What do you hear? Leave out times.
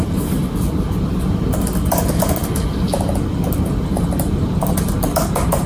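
Typing on a keyboard: irregular, uneven keystrokes with short pauses, over a steady low background hum.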